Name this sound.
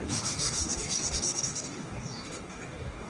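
stylus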